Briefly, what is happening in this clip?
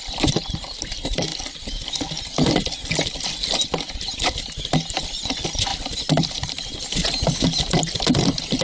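Wooden paddle strokes and water splashing and slapping against a small paddled boat, heard close up at water level, with many sharp knocks and taps.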